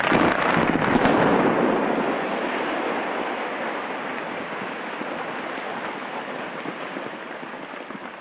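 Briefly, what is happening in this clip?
Rock blasting on a construction site.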